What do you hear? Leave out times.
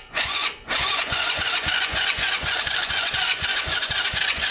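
Electric starter cranking the Coolster 125cc ATV's single-cylinder engine with the choke on. It turns over in two short bursts.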